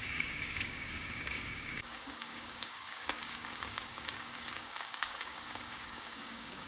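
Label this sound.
frying vegetables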